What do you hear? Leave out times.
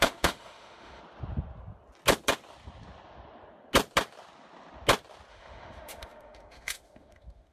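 Pistol shots fired at a practical-shooting stage.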